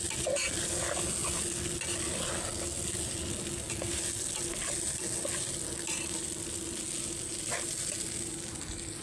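Khichdi sizzling in a metal pot over a gas burner while a steel ladle stirs and scrapes through it. There is a steady hiss, with scattered clicks of the ladle knocking against the pot.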